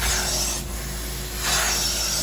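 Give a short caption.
Carpet and upholstery extractor running steadily while its clear upholstery hand tool is drawn in repeated strokes across a cloth car seat.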